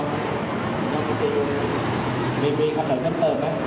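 A voice talking through a microphone and loudspeakers over a steady background hubbub of a crowded hall, in short phrases about one and a half seconds in and again near the end.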